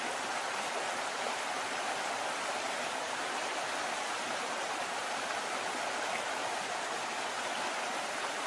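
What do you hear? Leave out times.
Steady rushing of water stirred up by a moving boat, churning along the hull and wake: an even, unbroken wash with no engine note.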